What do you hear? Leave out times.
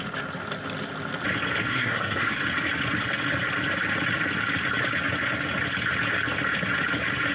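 Top-loading washing machine heard from inside its tub.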